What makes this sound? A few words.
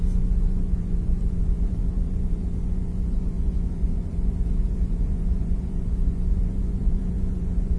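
machine hum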